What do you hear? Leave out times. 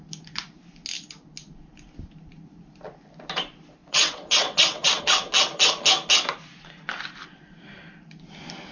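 Hand socket ratchet clicking in four quick runs, with pauses in between, as it tightens the two 10 mm bolts that hold a mower's air box onto the carburettor. A few loose clicks come before the first run.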